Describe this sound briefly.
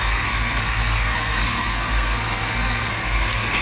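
Steady rush of wind and road drone from a vehicle driving at speed, with a low rumble throughout, picked up by a camera mounted on the outside of the vehicle.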